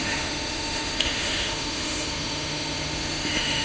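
Steady electrical mains hum, with one faint click about a second in.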